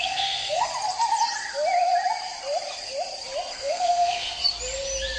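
Birds calling: a repeated string of short whistled notes, about two a second, each sliding up and then holding, with scattered higher chirps and a faint steady high insect hum behind them.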